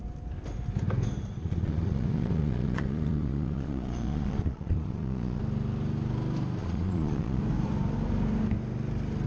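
Several go-kart motors running together, close up from the kart, getting louder about one and a half seconds in and then holding steady, with a few light clicks.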